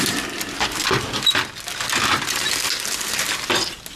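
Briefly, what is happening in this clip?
A clear plastic bag crinkling and rustling in irregular bursts as hands open it and pull out grey plastic model-kit parts on their sprues, with light clicks of the plastic parts.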